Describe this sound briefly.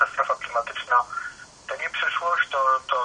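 A person talking in short phrases, heard thin and narrow like speech over a telephone line, with no bass and no treble.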